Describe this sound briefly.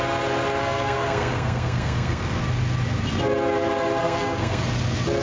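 A freight locomotive's air horn sounds three blasts at the grade crossing.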